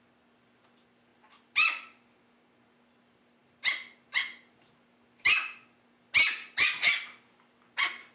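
A small puppy yapping: about eight short, high-pitched barks, irregularly spaced and some in quick pairs. These are play barks aimed at a big dog to get it to play.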